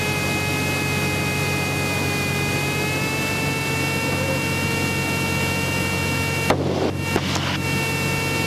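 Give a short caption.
Cessna 172's engine and propeller droning steadily inside the cabin.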